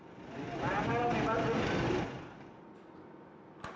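Outdoor field sound: a hiss of background noise with faint, indistinct voices for about two seconds, then dropping to a low background, with a single short click near the end.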